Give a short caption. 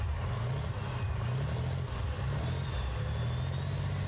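Turbocharged six-cylinder engine of a modified John Deere 4020 pulling tractor running with a high turbo whine.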